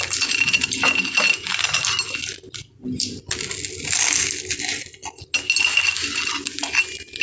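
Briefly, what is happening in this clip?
Eating an egg-and-cheese sandwich close to the microphone: bites and chewing, with clinks of a plate and handling noises.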